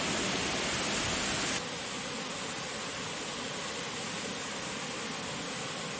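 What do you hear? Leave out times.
Steady rushing of a jungle waterfall, its tone shifting abruptly a few times.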